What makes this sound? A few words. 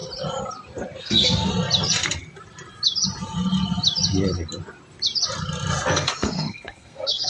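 bird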